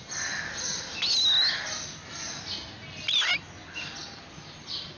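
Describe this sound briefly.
Cockatiels calling.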